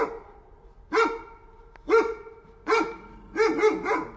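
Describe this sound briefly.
A dog barking, mostly in quick runs of several barks with single barks and short pauses between the runs.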